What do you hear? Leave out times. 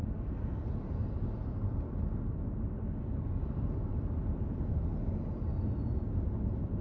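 Road noise inside a moving car's cabin: a steady low rumble of tyres and engine.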